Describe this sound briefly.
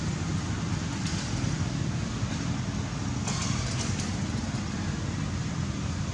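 Steady outdoor background noise.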